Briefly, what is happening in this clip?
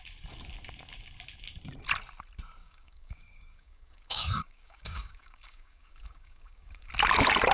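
Underwater water noise heard through a diving camera's housing: a faint steady crackling hiss with low rumbling.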